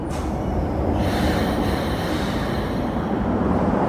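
Hokuso Railway 7500 series electric train standing at a station platform: a steady low rumble, with a hissing rush that comes in about a second in.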